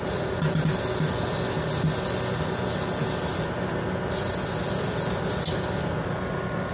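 Microwave oven running with a steady hum while butane lighters burn inside it: two spells of hissing from the burning gas, with sharp pops and crackles, a quick cluster of them about half a second in and single ones later.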